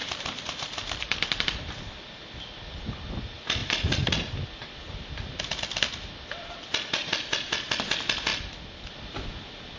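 Paintball markers firing rapid strings of shots in four bursts, the first and last the longest.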